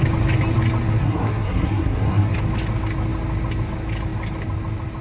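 Cessna 172SP's four-cylinder Lycoming engine idling while the plane taxis, heard inside the cabin, growing steadily quieter.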